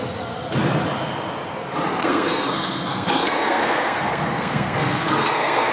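Squash rally: the ball cracks off rackets and the court walls about once a second, each hit echoing in the enclosed court, with short squeaks from shoes on the wooden floor.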